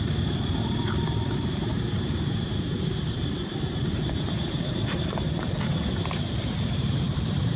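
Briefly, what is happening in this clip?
Steady high insect buzzing, over a low background rumble.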